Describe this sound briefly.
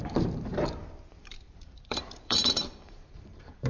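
Clamps being loosened and taken off a glued-up section of a wooden boat's top strake: irregular clinks, knocks and scraping of metal against metal and wood.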